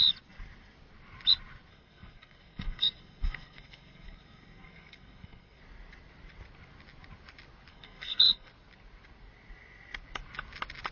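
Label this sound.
whistle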